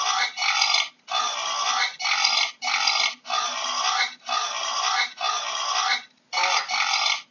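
Wild pig calling in a steady run of short, rasping grunts, each under a second long, with brief gaps between them.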